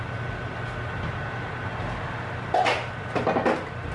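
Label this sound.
range hood fan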